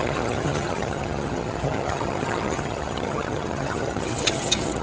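Steady rush of a shallow river's current running over stones, with a soft low thump about two seconds in and a few faint clicks near the end.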